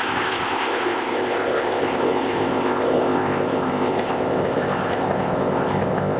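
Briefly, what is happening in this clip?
Jet noise from a formation of KAI T-50B jet trainers, each powered by a single turbofan, flying past overhead.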